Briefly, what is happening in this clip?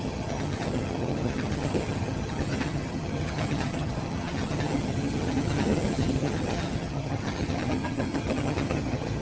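Freight train of tank cars rolling steadily past at speed: a continuous loud rumble of steel wheels on rail with a regular clickety-clack as the wheels pass over the track.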